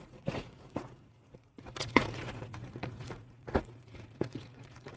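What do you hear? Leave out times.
Plastic film and paper rustling and crinkling in irregular bursts as a paper sheet is worked out of a rolled, plastic-wrapped diamond-painting canvas.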